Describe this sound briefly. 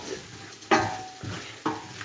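Soft sizzle of onions and cornstarch cooking in a stainless steel stockpot.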